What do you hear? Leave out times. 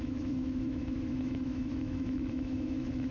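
Electric motor and propeller of an RMRC Strix Strato-Surfer running steadily under power in level flight, one unchanging tone with wind rushing over the nose-mounted GoPro's microphone.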